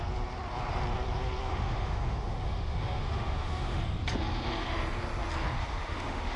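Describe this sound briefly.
Mountain bike rolling fast over smooth concrete, its knobby tyres giving a steady droning hum under heavy wind rumble on the handlebar camera.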